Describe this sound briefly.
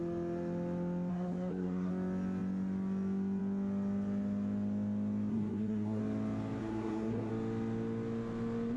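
Citroën Saxo Cup race car's four-cylinder engine heard from inside the cockpit.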